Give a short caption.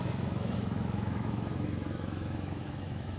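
A motor vehicle engine running steadily.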